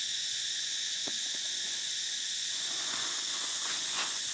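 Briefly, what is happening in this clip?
Steady forest insect chorus: an unbroken high-pitched shrill drone.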